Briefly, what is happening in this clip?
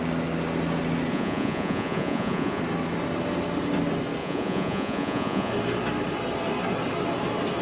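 New Holland T6 tractor engine running under steady load while pulling a forage wagon up a silage clamp.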